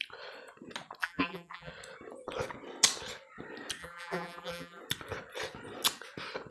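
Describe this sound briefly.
Close-miked eating by hand: fingers squishing and mixing rice with curry gravy on a plate, with wet mouth smacks and chewing, heard as a string of irregular sharp clicks.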